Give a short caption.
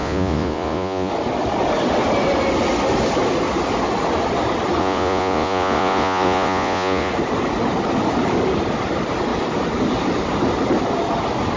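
Mumbai suburban local train running along the track, heard from aboard the moving coach: a loud, steady rumble and rattle of wheels on rails.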